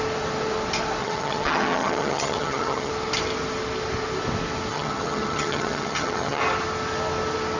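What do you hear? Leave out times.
Metal clanks and knocks from mechanics' tools and fittings on a hoisted tank engine pack.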